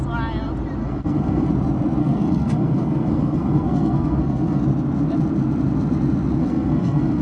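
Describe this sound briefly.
Steady low drone of a jet airliner cabin in flight.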